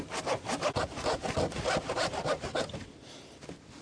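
Handsaw cutting through an old weathered wooden fence rail in rapid back-and-forth strokes, squaring off its broken end; the sawing stops about three seconds in as the cut finishes.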